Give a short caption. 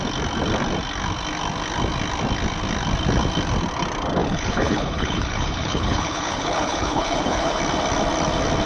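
Wind rushing over the action camera's microphone, mixed with mountain-bike tyres rolling on asphalt on a downhill ride, swelling and easing irregularly.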